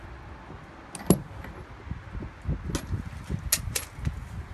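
Metal tool clinks and knocks as a socket wrench is handled and fitted onto the drain plug of an RV hot water tank: one sharp click about a second in, a scatter of dull knocks, and a heavier knock near the end.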